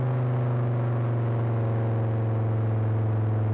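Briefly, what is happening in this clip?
Volvo S60R's turbocharged five-cylinder engine through a 3-inch straight-pipe exhaust, heard right at the tailpipe while driving. It gives a steady deep drone that sinks slowly in pitch.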